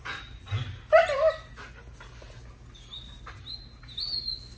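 German Shepherd whining and whimpering, with a louder cry about a second in, then a thin high-pitched whine that rises slightly over the last two seconds.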